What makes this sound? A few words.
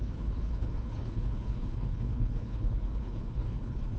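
car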